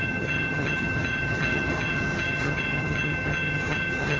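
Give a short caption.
Double-stack intermodal train's loaded well cars rolling past at close range: a steady rumble and clatter of wheels on rail, with a steady high-pitched whine over it.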